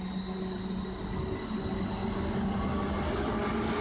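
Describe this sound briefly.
BR231 'Ludmila' diesel locomotive passing at close range.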